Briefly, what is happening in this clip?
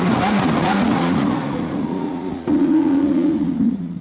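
Lamborghini Aventador S's 6.5-litre V12 revving through an Inconel rear X-pipe exhaust.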